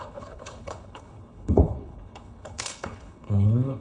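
Hand-handling clicks and knocks from the plastic case of a Yokogawa 2414 analog multimeter being opened up, a string of separate sharp clicks with a louder thump a little under two seconds in and a sharp click near three seconds.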